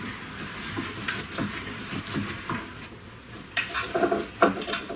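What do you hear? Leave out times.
Steel pipe being worked in a bench vise.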